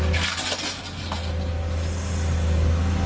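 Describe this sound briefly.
Material-handling excavator's engine running steadily while its lifting magnet pulls scrap metal out of a pickup bed.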